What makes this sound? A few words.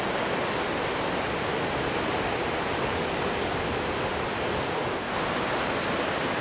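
ocean waves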